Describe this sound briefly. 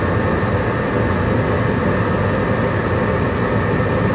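Steady whirring hiss of machinery inside a deep-diving submersible's cabin, fan-like, with a faint high whine held steady over it.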